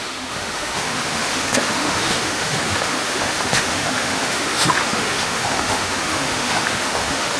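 Small stream running over rocks: a steady rush of flowing water with irregular sharp splashes and drips over it.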